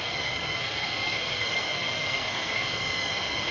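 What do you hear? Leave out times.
F-15E Strike Eagle's twin jet engines whining steadily at taxi power, a constant high tone over a wash of jet noise.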